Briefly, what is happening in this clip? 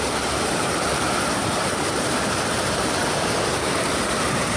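Swollen, muddy Gola river in flood, rushing steadily past an eroding bank.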